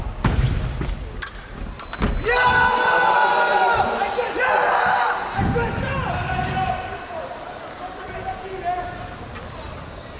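Several sharp thuds in a large sports hall, then a loud drawn-out voice-like shout for a few seconds, and quieter voices in the hall after it.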